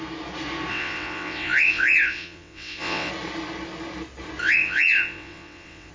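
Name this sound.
cockatiel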